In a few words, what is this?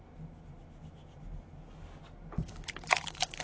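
cardboard box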